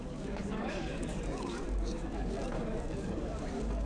Ottignies-Louvain-la-Neuve, Belgique - Place des Sciences
Students enjoy the sun, on a nice square.
Ottignies-Louvain-la-Neuve, Belgium, 10 March 2016